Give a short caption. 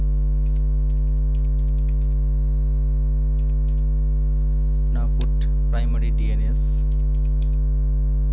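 Loud, steady electrical mains hum with a low buzz and its overtones. Over it, computer keyboard keys click in short runs as numbers are typed in.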